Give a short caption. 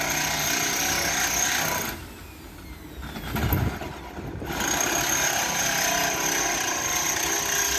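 Corded electric hand drill boring into painted steel, the motor running under load with a steady high whine.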